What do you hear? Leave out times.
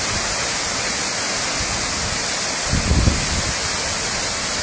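Waterfall's steady rush of falling water.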